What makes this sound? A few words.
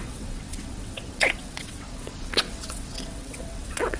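kiss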